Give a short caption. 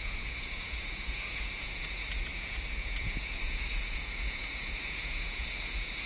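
Steady low rumble of wind and handling noise on a head-mounted action camera, under a steady high hiss.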